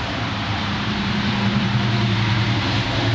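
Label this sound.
vehicle engine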